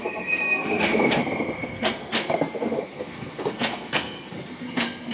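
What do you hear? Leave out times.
Indian Railways LHB passenger coaches rolling past close by. The wheels clack over rail joints in frequent, uneven clicks.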